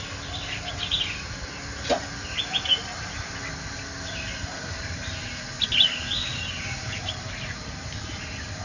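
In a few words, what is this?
bulbul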